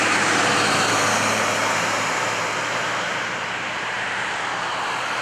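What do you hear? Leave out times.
Autobahn traffic passing at speed: cars and lorries going by one after another, the tyre and wind noise swelling as each passes and fading between, with the low hum of lorry engines.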